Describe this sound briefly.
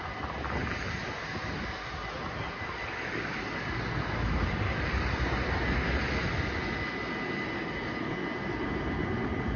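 Rotterdam metro train crossing a level crossing: rumble of the wheels on the rails.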